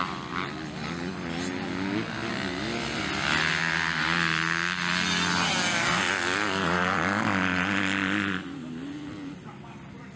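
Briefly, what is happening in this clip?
Motocross dirt bike engines revving hard, their pitch rising and falling with the throttle as the bikes race past, loud throughout.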